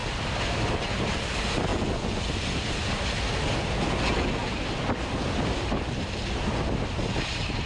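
Steady wind buffeting the microphone on a ferry's open deck, with the rush of water past the hull underneath.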